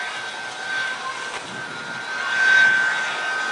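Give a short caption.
M55 Geophysica's twin turbofan engines running at low power as the jet rolls out along the runway after landing: a steady high whine over a wide rushing noise.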